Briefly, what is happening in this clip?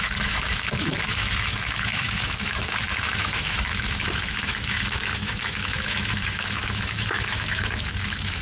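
Food frying in oil in a pan on a portable gas camping stove, a steady sizzle with many scattered crackles.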